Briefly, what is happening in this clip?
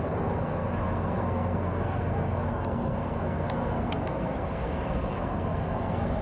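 Steady low engine drone of ships moving close by on the water.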